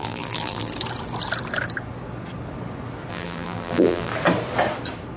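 Milk pouring from a can into a glass for about two seconds, then, about four seconds in, a few light knocks as a plate is set down on a table.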